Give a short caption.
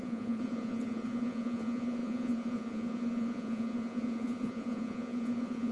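A steady electrical hum at one low pitch, with fainter higher tones and a light hiss, unchanging throughout.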